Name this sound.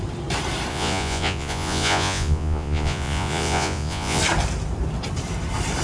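squeegee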